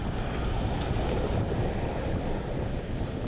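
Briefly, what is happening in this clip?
Steady wind buffeting the microphone of a camera carried on a moving bicycle, heavy in the low end.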